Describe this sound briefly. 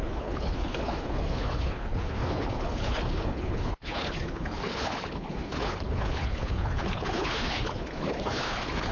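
Wind buffeting the microphone, with choppy sea rushing and splashing against the bow of a sea kayak as it is paddled through the waves.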